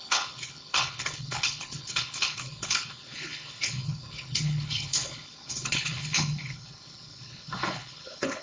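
Irregular light clicks and taps of metal and plastic parts as a chainsaw's carburetor and intake pieces are unhooked and lifted off the engine by hand. The clicks come several a second for most of the time and thin out near the end.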